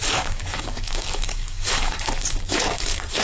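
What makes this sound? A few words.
slime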